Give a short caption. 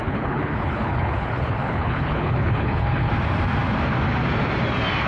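Airbus A320neo's CFM LEAP-1A turbofan engines running as the jet moves along the runway.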